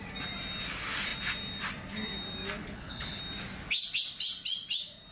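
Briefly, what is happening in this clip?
Birds chirping.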